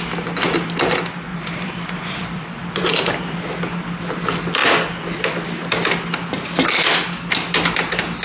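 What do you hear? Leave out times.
Scattered metal clinks and taps of tools and bolts.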